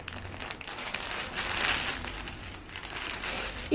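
Soft rustling and crinkling of a saree's fabric as it is unfolded and shaken out, coming and going in small bursts with a few faint ticks.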